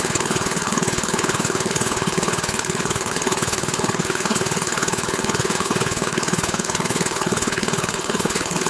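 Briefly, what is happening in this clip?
Motorcycle engine idling steadily at an even speed, with no revving.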